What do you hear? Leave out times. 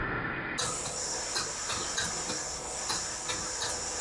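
Stuart Twin Victoria twin-cylinder model steam engine running slowly on compressed air.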